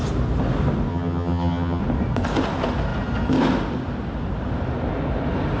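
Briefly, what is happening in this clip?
Fireworks and firecrackers going off across a city: a continuous low rumble of distant bangs, with a few louder single bangs standing out.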